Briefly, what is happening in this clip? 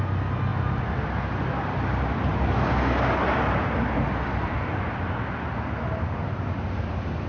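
Road traffic.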